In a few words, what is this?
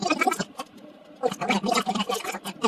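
room tone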